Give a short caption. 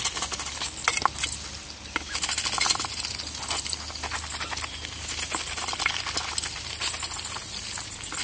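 Ducks feeding from a metal bowl of dry pellets: bills pecking and scooping through the feed make quick, irregular clicks and rustles.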